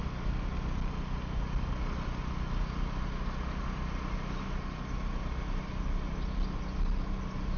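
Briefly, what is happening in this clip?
Small motorcycle engine running steadily while riding, with a low, even rumble.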